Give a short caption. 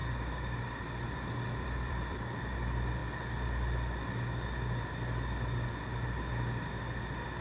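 Steady hiss and low rumble of the launch-day broadcast audio track between radio calls, with two faint steady high tones.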